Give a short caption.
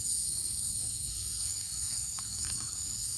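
Steady high-pitched chorus of evening insects: several overlapping level tones.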